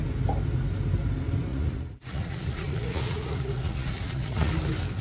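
Water boiling hard in a pan of curly-leaf Brussels sprouts as they blanch, a steady bubbling. After a break about two seconds in, a similar steady noise goes on while hands toss the blanched greens in a plastic colander.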